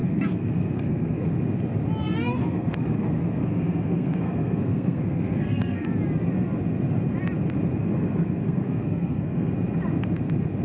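Steady low rumble of a jet airliner's engines and airflow heard inside the passenger cabin during the descent to land.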